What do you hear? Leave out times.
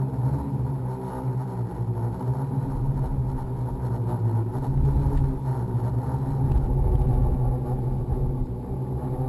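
Electric motors and propellers of a radio-controlled model aircraft, heard through its onboard camera: a steady pitched hum with several tones, shifting in pitch a few times.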